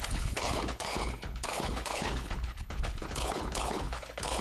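A rapid string of pistol shots, about a dozen, irregularly spaced, with bullets clanging on steel plate targets.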